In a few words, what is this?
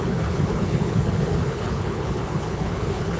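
thunder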